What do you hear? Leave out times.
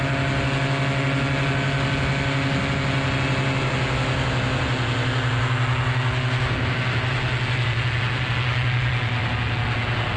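Tandem paramotor's engine and propeller running steadily at cruise power in flight, a loud, even drone.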